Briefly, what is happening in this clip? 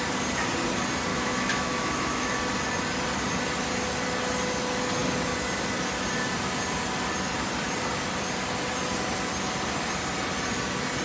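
An automatic horizontal baler's hydraulic power unit running with a steady hum made of several held tones.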